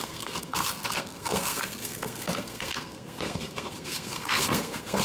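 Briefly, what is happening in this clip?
Paper and plastic packaging crinkling and rustling as a cardboard box of gel polish bottles is unpacked by hand, with many short irregular crackles and light taps.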